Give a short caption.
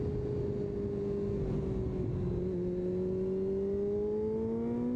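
Sport motorcycle engine running under load with wind rush at the helmet.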